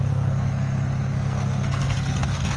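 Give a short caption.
Dassault Flamant's air-cooled SNECMA 12S inverted V12 piston engines running at idle with their propellers turning, a steady low drone.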